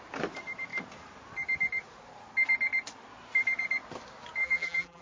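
2003 Honda Element's dashboard reminder chime beeping: quick high beeps in groups of four, about one group a second. A few faint clicks fall between the groups.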